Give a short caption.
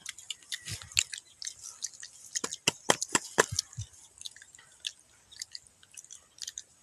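Close-up biting and chewing of crisp green mango: irregular crunches and mouth sounds, one after another.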